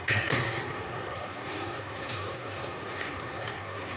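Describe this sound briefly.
Moringa drumstick pieces sizzling gently in oil in a non-stick kadai while a silicone spatula stirs them.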